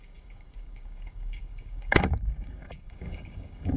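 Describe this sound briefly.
Underwater sound picked up through a GoPro's housing: faint scattered clicks and crackles over a low rumble.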